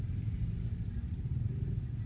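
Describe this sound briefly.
Steady low rumble of a motor vehicle close by.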